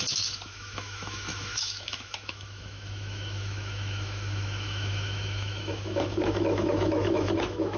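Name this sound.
water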